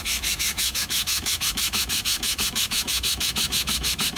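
Hand sanding of a wooden tabletop: sandpaper scraping back and forth over the boards in quick, even strokes, about six a second.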